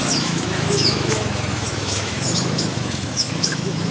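Baby macaque crying: a run of thin, high-pitched squealing calls, each rising, holding and dropping away, about two a second.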